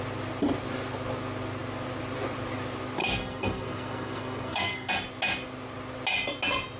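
Sharp metallic knocks and clinks, each with a brief ring: one, then a run of eight more from about two and a half seconds in. They come as a metal part carrying the fan clutch studs is worked loose and pulled off the front of a Chevy 350 small-block's water pump.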